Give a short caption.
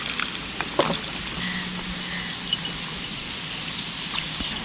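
Wooden rowboat on the river: water splashing and sloshing around the hull and oar.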